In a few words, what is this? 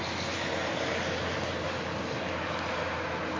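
engine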